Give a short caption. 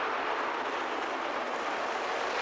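Steam-hauled passenger train approaching at speed behind LNER A1 locomotive 60163 Tornado.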